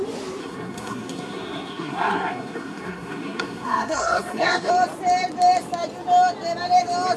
Metro Miguel Ángel de Quevedo, Coyoacán, Ciudad de México, D.F., México - Salida del Metro Miguel Ángel de Quevedo
Vendedora a la salida del Metro Miguel Ángel de Quevedo.
Ciudad de México, Distrito Federal, México, 3 June 2013